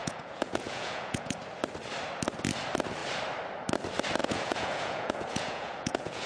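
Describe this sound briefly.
Consumer aerial fireworks firing in rapid succession: a dense, continuous string of sharp bangs and pops with crackle between them.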